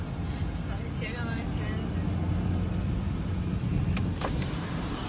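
Motorcycle on the move: a steady low rumble of engine and wind. A short voice-like sound comes about a second in, and two sharp clicks come about four seconds in.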